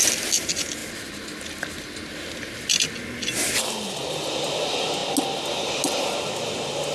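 Handling noise with scattered short, sharp metal clicks and taps, the loudest about two and a half seconds in, as a steel ruler and a knife blade with a brass guard are set against a bench vise.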